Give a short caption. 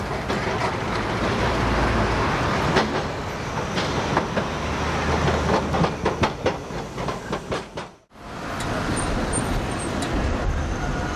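Trams and road traffic on a city street.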